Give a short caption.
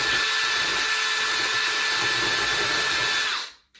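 Cordless drill with a diamond bit running steadily with a motor whine as it grinds a starter hole into wet lava rock.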